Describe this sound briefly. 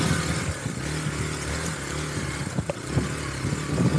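Hero Xpulse 200 4V's single-cylinder engine heard from on the bike while it is ridden along a rough dirt trail.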